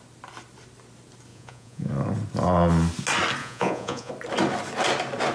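Small plastic gadgets, an LED light and a microphone, handled and set down on a wooden table. Quiet for about two seconds, then several sharp clicks and knocks, with a brief low voice in between.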